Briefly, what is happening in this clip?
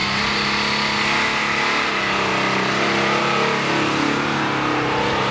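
Nissan Patrol SUV's engine running under load as it drives through snow.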